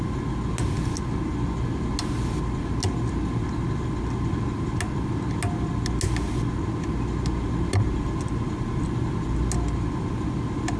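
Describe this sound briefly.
Sparse, irregular small metallic clicks of a hook pick working the chisel-tipped pins of a Medeco Original mortise lock cylinder under tension, over a steady low hum.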